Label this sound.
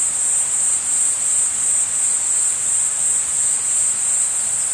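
insects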